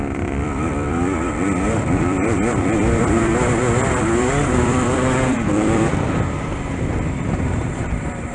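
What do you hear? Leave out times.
Dirt bike engine under race throttle, its pitch repeatedly rising and falling as the rider opens and rolls off the throttle and shifts.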